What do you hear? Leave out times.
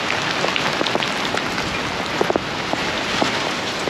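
Steady rain falling, with scattered sharp taps of drops hitting nearby hard surfaces.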